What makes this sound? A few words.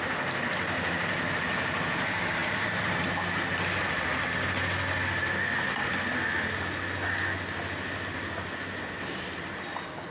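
boiling pot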